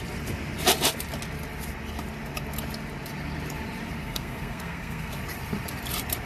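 Steady low rumble of an idling car heard inside the cabin, with scattered light clicks and rustles of paper food bags; a sharper rustle about a second in.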